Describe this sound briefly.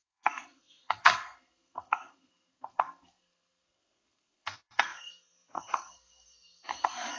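Computer mouse clicks and small taps on a desk, sharp and irregular, a dozen or so.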